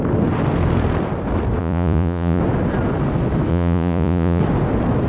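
Loud, steady rumble of airflow buffeting the microphone of a camera worn by a paraglider pilot in flight.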